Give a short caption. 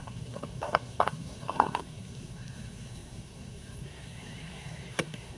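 Plastic vent caps on a new lead-acid truck battery being twisted in their cell openings, giving clusters of short plastic clicks and scrapes, over a low steady hum.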